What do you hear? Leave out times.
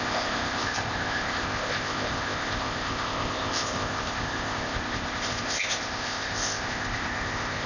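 Fire engines' diesel engines running steadily, with indistinct voices in the background.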